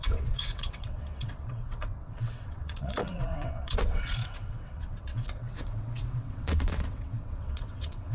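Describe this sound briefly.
Scattered clicks and metallic clinks of hand tools working on a truck's steering column as T30 Torx screws are worked out, over a steady low hum.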